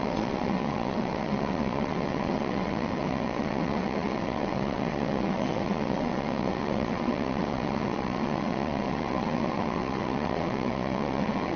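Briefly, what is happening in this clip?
Steady rushing airflow from a handheld heat gun blowing hot air onto a circuit board to melt the solder on through-hole parts, mixed with the box fan of a fume extractor running.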